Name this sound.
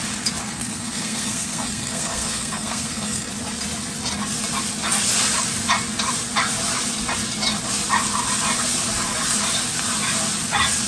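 frying eggs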